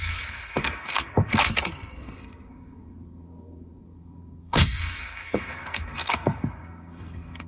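Two suppressed shots from a 6mm ARC bolt-action rifle with an Otter Creek Labs Hydrogen-S suppressor, about five seconds apart, each with a short echoing tail. After each shot come several sharp metallic clicks of the bolt being cycled.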